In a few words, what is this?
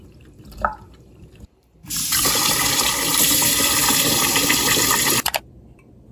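water tap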